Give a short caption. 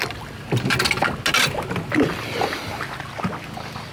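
Scattered, irregular knocks and clatter in a small fishing boat as a landing net is grabbed and handled to land a hooked channel catfish.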